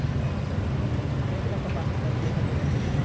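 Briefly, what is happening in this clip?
Street traffic: small motorcycle and tricycle engines running and passing close by.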